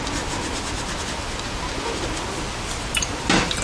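Soft, faint rubbing of a watercolour brush stroking paint across paper, with a sharp tap about three and a half seconds in.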